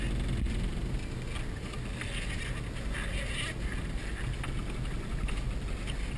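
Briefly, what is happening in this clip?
Four-wheel-drive vehicle driving slowly along a rough dirt track, heard from inside the cab.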